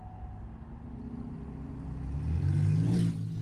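Ford 6.7-litre high-output Power Stroke V8 turbodiesel pulling a heavy trailer load, revs rising and the engine growing louder, peaking about three seconds in with a brief rush of air, then easing off.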